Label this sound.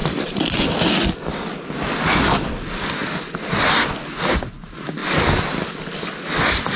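footsteps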